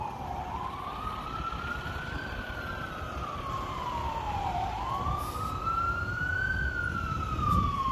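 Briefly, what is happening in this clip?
An emergency vehicle's siren wailing.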